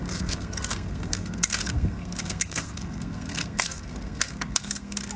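A spoon stirring raw chicken pieces coated in spice paste in a stainless steel bowl. The mixing is wet, with irregular clicks and scrapes of the spoon against the steel.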